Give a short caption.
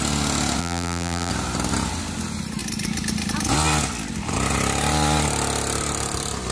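Small 49cc mini dirt bike engine running at low speed, its pitch rising and falling as the throttle is opened and eased off.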